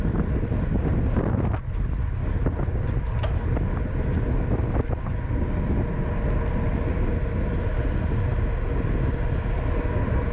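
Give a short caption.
Wind rumbling heavily on a cyclist's camera microphone while riding a road bike at speed.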